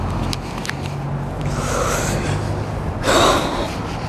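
Two short, breathy snorts, the second and louder one about three seconds in, after a few faint clicks.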